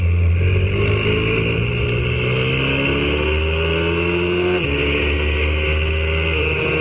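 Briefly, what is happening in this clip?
Single-cylinder four-stroke engine of a YCF 125cc pit bike, heard close up from on board while lapping, its pitch falling off under braking and climbing again under throttle several times over.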